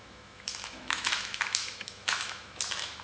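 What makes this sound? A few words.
plastic packaging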